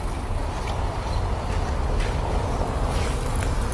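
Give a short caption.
Outdoor traffic rumble.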